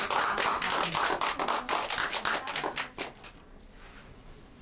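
A small group of people applauding, dense and loud, dying away a little over three seconds in.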